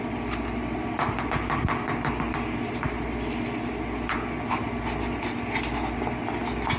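Fingers picking dry seasoning out of a paper cup and sprinkling it over fish in a glass baking dish: a quick run of light ticks and scratches about a second in, then scattered ones. A steady low hum runs underneath.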